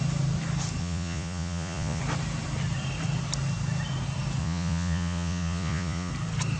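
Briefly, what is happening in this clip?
Steady low hum of a motor running, with faint scattered chirps and clicks over it.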